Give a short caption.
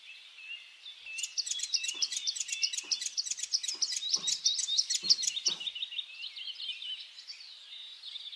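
Small birds chirping and twittering without pause.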